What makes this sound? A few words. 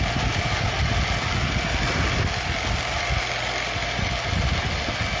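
milling machine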